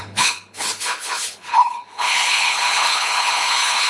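Compressed-air blow gun blasting metal swarf out of a freshly drilled head-stud hole in an engine block. It gives several short puffs, then a long continuous hiss from about two seconds in.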